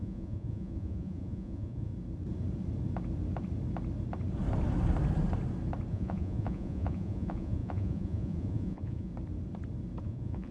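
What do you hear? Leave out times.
Steady low spaceship-interior rumble.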